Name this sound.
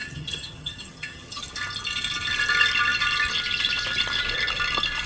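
birds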